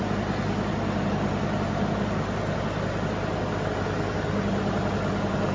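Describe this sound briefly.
Hydraulic press's motor and pump running with a steady hum.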